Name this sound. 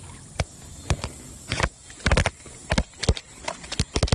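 knocks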